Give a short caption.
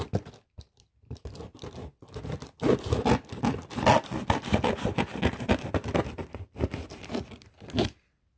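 Packing tape being torn and peeled off a cardboard box, with the cardboard scraping and crackling: a few short rips.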